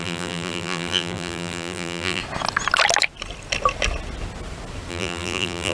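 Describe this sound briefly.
A dog's muzzle splashing and sloshing in pool water right beside the camera, heard from water level.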